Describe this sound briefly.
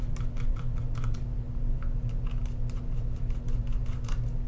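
Light, irregular clicking and ticking of a small precision screwdriver turning out the side-plate screws of an Abu Garcia Ambassadeur 6500CL reel.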